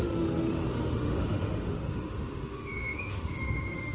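Mercedes-Benz coach's diesel engine running at low revs as the bus rolls slowly past, a steady low rumble.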